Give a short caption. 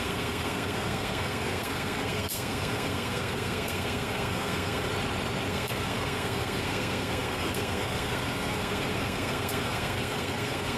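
GEA-class GE diesel-electric locomotive standing and idling, a steady low engine drone that does not change.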